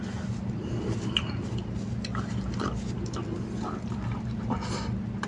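Soft close-up eating sounds: chewing and small lip smacks and clicks while mouthfuls of chicken biryani rice are eaten by hand, over a steady low hum.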